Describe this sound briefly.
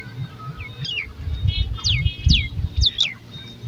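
Birds calling.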